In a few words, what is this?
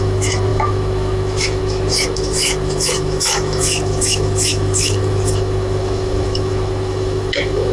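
scissors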